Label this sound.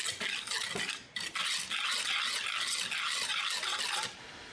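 frying oil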